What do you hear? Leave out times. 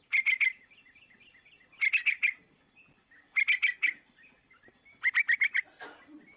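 Young yellow-vented bulbul (trucukan) calling.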